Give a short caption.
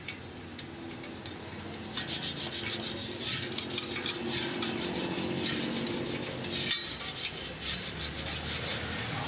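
Spoked motorcycle wheel being trued on a stand: steady metal rubbing and scraping as the spoke nipples are worked and the rim passes the gauge bar, with a rapid run of fine clicks in the later part.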